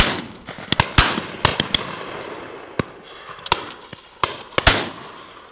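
Shotguns firing in a rapid volley at driven birds overhead: about a dozen shots from several guns, some close and loud, others farther off, each ringing out briefly. The loudest shot comes about a quarter second in.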